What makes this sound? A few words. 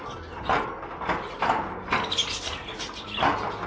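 bird cage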